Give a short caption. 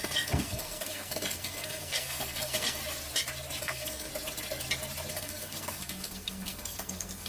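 Food sizzling as it fries in a pan, with scattered clicks and scrapes of a utensil stirring it.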